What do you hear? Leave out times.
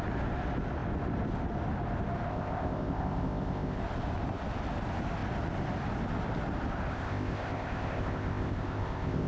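Steady low rumble of a moving vehicle, with wind buffeting the microphone.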